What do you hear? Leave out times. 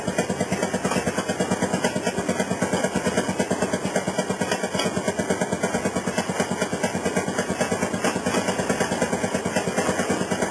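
Fairmont M-19 railroad motorcar's one-cylinder two-stroke 5 hp engine running under way, a rapid even putt-putt of firing beats.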